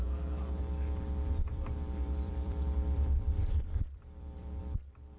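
Steady electrical hum in the recording, with two sharp clicks about three and a half and four and a half seconds in; after the first click the low hum drops and the sound goes quieter.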